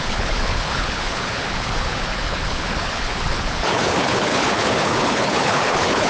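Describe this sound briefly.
A rocky mountain river rushing over rapids, a steady hiss of flowing water.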